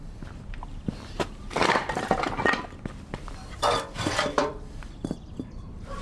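Scraping and clinking of hard ceramic and wood pieces in two short bursts, about two seconds in and again about four seconds in, with scattered single clicks. The later burst comes as the ceramic vent plug at the base of a clay tandoor oven is worked loose.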